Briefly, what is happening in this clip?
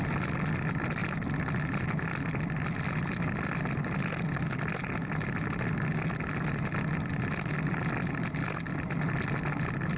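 Steady rumble and rush of a bicycle riding along, with wind on the microphone; it holds an even level with no breaks.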